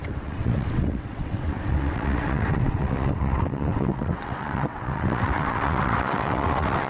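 Wind buffeting the microphone in low, gusty rumbles. From about five seconds in, a road vehicle approaches, its rushing tyre noise rising to its loudest near the end.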